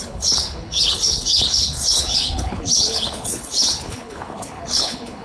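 Small songbirds chirping: quick, high twittering chirps in short bursts, again and again.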